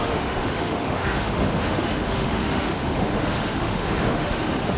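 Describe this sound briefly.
Surf breaking along a reef edge and whitewater washing across a shallow reef flat, a loud steady rush, with wind buffeting the microphone.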